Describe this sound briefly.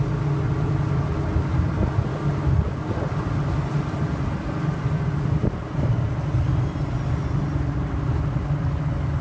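Speedboat engine running under way.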